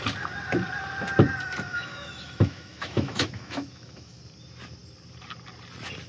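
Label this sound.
animal call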